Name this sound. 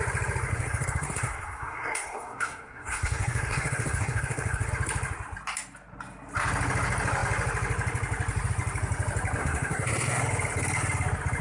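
scooter engine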